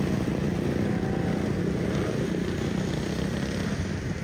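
Several 250cc outlaw dirt kart engines running together as a pack, a steady loud engine note with no sharp revving.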